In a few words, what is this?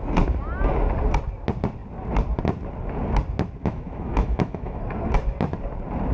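fireworks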